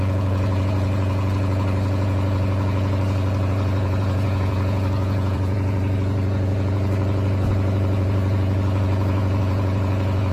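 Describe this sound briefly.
Chrysler 300 SRT's Hemi V8 idling steadily through its exhaust on a cold start, heard close at the tailpipe.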